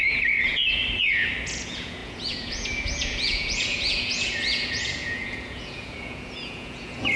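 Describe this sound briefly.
Birds chirping and calling outdoors in quick runs of short, high notes.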